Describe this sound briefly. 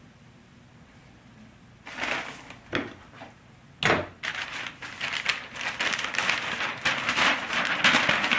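Woven carbon fibre cloth and its wrapping being handled and unrolled. There are a few short rustles.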